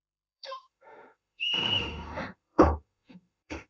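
Sounds of karate training picked up by microphones on a video call: a short hissing whistle about one and a half seconds in, then two sharp thumps about a second apart near the end.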